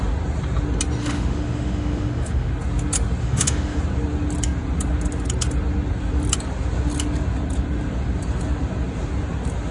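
Scattered metallic clicks and taps of a ratchet wrench turning a pusher bolt to unseat the rear freeze plug of a Cummins engine block, over a steady low hum.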